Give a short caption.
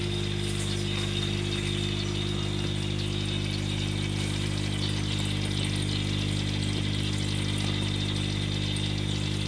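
Aquarium filter pump running: a faint, steady hum with water trickling and splashing.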